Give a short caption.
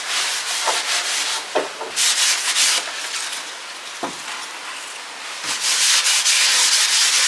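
A cloth is being wiped back and forth across a wooden shelf, making repeated rubbing strokes in several spells.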